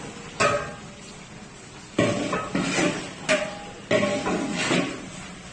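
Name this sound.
cooking pot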